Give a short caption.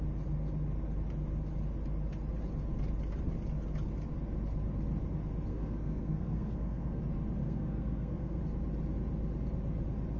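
DAF XF 480 truck heard from inside the cab while driving: a steady drone from its PACCAR MX-13 inline-six diesel under load, over low road and tyre rumble.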